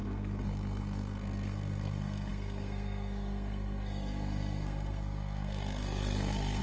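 Breville Dual Boiler espresso machine's vibratory pump buzzing steadily as it flushes hot water through the group head, clearing old water from the group and heating the cup below. It gets slightly louder near the end.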